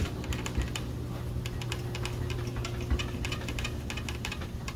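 1500-grit wet sandpaper rubbed by hand on a freshly painted Harley-Davidson fuel tank: a rapid, irregular patter of small scratchy clicks as the wet paper is worked in circles to cut down orange peel in the clear coat. A steady low hum runs underneath.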